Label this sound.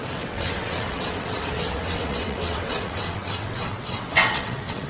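plastic sheet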